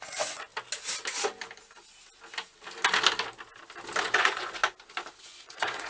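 A shallow metal tray sliding and clattering under a wooden stool's seat, in repeated scrapes and sharp clicks.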